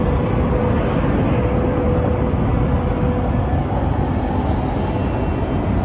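Steady low rumble of a city's background noise, with a faint steady hum that comes and goes.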